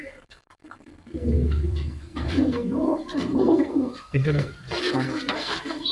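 Domestic pigeons cooing in a loft. The low cooing starts about one and a half seconds in and goes on for several seconds.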